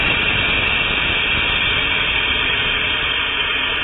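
Steady, even hiss with no other clear sound, strongest in its upper range.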